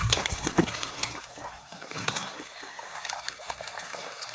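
Catfish splashing and churning the water as they feed at the pond surface, a steady wash broken by many small, irregular splashes.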